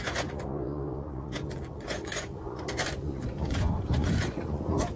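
Metal hand tools clinking and rattling as they are picked through in a metal toolbox, in a string of short sharp clinks. About four seconds in, a louder low rumble.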